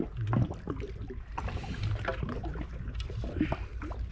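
Water sloshing and trickling, with scattered knocks and splashes.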